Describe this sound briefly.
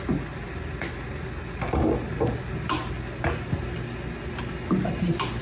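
A wooden spoon stirring and knocking against a pan of simmering sauce while seasoning shakers are shaken over it: a scattered run of about eight sharp clicks and knocks, some with a dull thud, over a steady low hiss.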